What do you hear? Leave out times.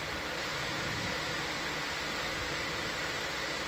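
Steady background hiss with a faint electrical hum from the dive's control-room audio feed.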